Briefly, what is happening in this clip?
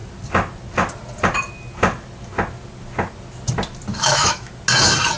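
Pork belly sizzling in a wok while a metal spatula stirs and scrapes it, with small clicks against the pan.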